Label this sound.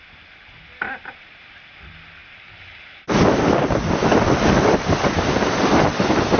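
boat wake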